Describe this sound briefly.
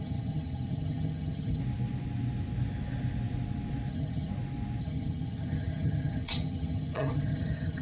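Kitchen scissors snipping the leathery shell of a ball python egg over a steady low room hum.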